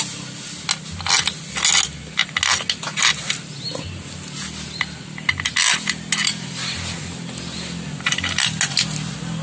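Metal hand tools and small engine parts clinking and tapping in irregular sharp clicks, some in quick clusters, over a low steady hum.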